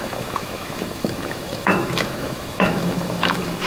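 Wooden spoon stirring thick pork and beans in an enamelled cast-iron Dutch oven, over a faint simmer. The spoon knocks sharply against the pot about two and three seconds in, each knock followed by a brief low ring from the pot, with a couple of lighter taps near the end.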